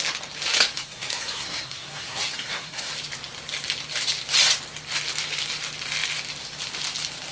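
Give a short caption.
Wrapping paper rustling and crumpling in irregular bursts as a present is handled and unwrapped, over a steady low hum.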